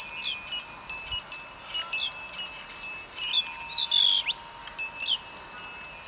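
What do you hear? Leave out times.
Outdoor evening chorus: insects trilling steadily and high, with many short, quick falling bird whistles scattered on top.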